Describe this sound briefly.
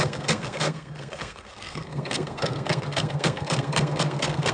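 Sewing machine running, stitching a strengthening top stitch along a seam of a vinyl motorcycle seat cover.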